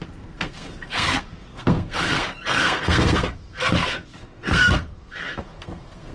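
Cordless drill run in about seven short trigger bursts, starting about a second in, driving a screw through a TV wall-mount bracket into a camper wall's plywood backer plate.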